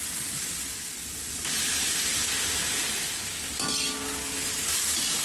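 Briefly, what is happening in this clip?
Sorrel leaves, chillies and spices sizzling in oil in an iron kadai while a metal spatula stirs them, giving a steady sizzle broken by frequent irregular scrapes and clinks of metal on the pan.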